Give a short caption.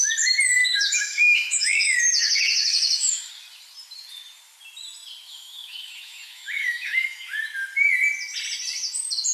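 Birdsong: several birds singing in bursts of chirps, up-and-down whistled notes and rapid trills.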